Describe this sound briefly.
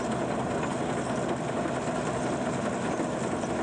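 Homemade Vietnamese rice combine harvester running steadily as it cuts and threshes standing rice: a loud, constant mix of engine noise and rattling machinery.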